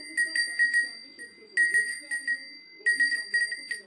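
Small hand-held metal livestock bell shaken by hand, ringing with a clear high tone in quick strokes, about four or five a second, in three runs with short breaks about one and a half and three seconds in.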